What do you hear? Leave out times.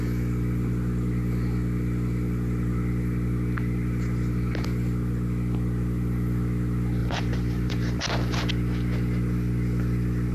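A steady low electrical hum made of several pitched tones.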